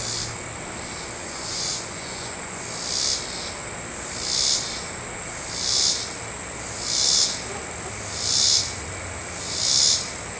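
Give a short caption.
Insects calling: a steady high trill.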